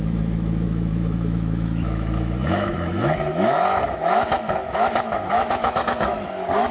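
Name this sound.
car engine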